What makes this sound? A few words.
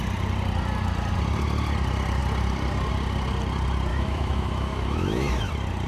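motorcycle engine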